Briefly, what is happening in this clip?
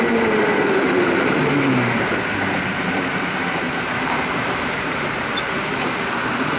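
Electric go-kart motor whining under the driver.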